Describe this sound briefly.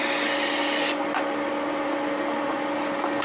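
Hands working self-adhesive waterproofing membrane sheet.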